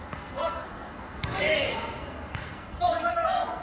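Jokgu ball being kicked and bouncing during a rally: three sharp thuds about a second apart, with players' loud shouted calls between and after them.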